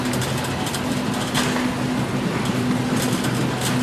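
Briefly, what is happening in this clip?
Shopping cart rolling over a store floor, its wheels and wire basket rattling in a steady rumble.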